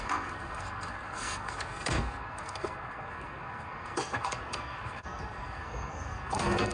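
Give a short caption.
Scattered knocks and clunks as a wet-and-dry vacuum and its hose are handled on a narrowboat's deck.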